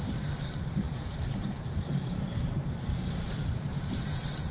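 Steady low rumble of wind buffeting the microphone, with a hiss over it that comes and goes.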